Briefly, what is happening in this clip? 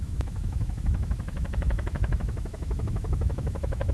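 Boeing CH-47 Chinook tandem-rotor helicopter flying overhead with a heavy underslung load, its rotor blades beating in a rapid, steady chop.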